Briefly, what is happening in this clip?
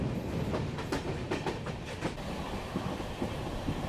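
Express passenger train running, heard from on board: wheels clatter over the rail joints in a steady run with two louder stretches of clatter.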